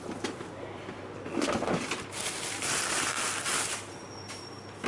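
Plastic packaging wrap rustling and crinkling as it is pulled off a new laser printer, with a sharp knock about two seconds in.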